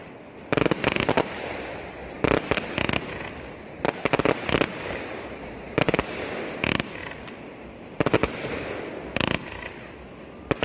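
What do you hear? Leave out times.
Fireworks display.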